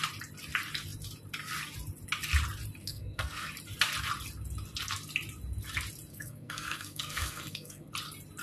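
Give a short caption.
A hand squishing chunks of raw chicken through a thick, wet yogurt-and-spice marinade in a steel bowl.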